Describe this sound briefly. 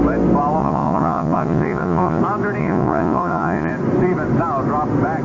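A pack of modified stock cars racing on a short oval, their V8 engines at full throttle. The pitch of many engines swells and falls continuously as the cars pass and go through the turns.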